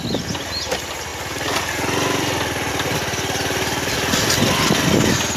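Motorcycle engine running steadily while being ridden along a rough dirt track. Wind buffets the microphone in the first couple of seconds, and then the engine note comes through clearly.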